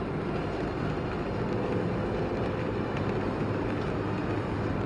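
Steady road and engine noise heard from inside a car's cabin while it cruises at about 110 km/h on a wet motorway, with tyres running on the wet surface.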